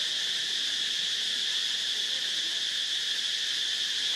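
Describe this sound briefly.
Steady chorus of insects such as crickets or cicadas: a continuous high-pitched drone that holds one level without a break.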